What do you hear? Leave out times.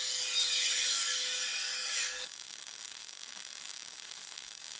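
Power tools working metal in a string of short cuts: stretches of even hiss alternate with a motor running at a steady hum, broken by a couple of sharp clicks.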